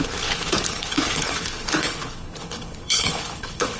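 Chopsticks stirring spinach and pearl couscous in a stainless steel pressure-cooker pot, tapping and clicking irregularly against the pot, with one sharper clack about three seconds in.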